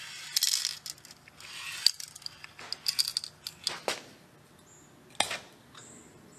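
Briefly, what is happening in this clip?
Eastwood 2K clear aerosol can being handled and activated: scattered sharp clicks and taps as the red activator button is fitted to the pin on the can's base and the can is pressed down on a concrete floor to release the hardener into the clear.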